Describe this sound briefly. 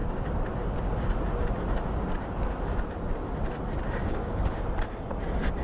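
Motorcycle riding fast through a road tunnel: steady rush of wind on the helmet camera's microphone over the engine, echoing off the tunnel walls.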